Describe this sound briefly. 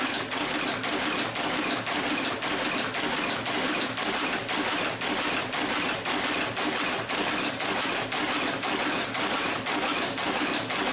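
Monotype composition caster running and casting type from molten antimony–tin type metal. It makes a loud, steady mechanical clatter.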